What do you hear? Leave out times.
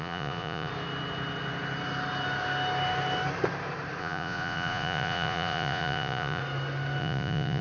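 Diesel engine of a 2010 Ram 4500 picker truck idling, with a steady whine over the low running sound.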